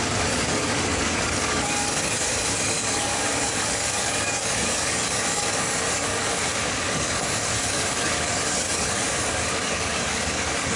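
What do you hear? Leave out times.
Sawmill band saw running while a Japanese cypress (hinoki) log on the carriage is fed through it: a steady, loud mechanical din of the saw, carriage and cutting, with faint short whines now and then.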